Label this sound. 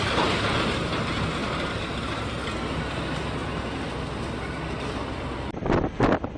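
ship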